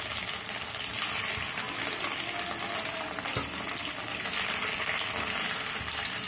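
Potatoes frying in hot refined vegetable oil in a kadai: a steady sizzle with scattered small crackles.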